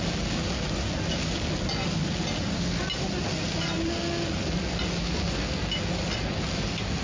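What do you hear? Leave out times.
Bean sprouts sizzling steadily in hot oil on a heavy iron pan, with scattered sharp clicks and scrapes of a metal spatula stirring them.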